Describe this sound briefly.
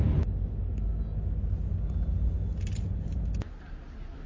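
Road and wind noise inside a car cabin at motorway speed.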